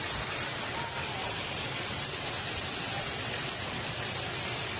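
Heavy rainwater pouring in sheets off the edge of a corrugated sheet roof: a loud, steady rushing splash that cuts off suddenly near the end.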